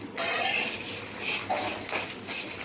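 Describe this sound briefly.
Spatula stirring and scraping a kadai full of roasting curry leaves, dried red chillies and lentils, with irregular clinks of the spatula against the pan.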